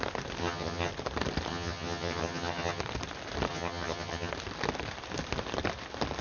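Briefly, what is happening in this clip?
Heavy rain pouring steadily, a dense, even patter of drops.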